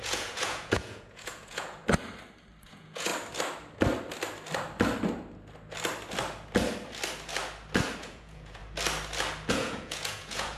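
X-Shot Chaos Orbit foam-ball blaster being loaded, cocked and fired: rapid plastic clicking and rattling, with about seven louder sharp thuds spread through.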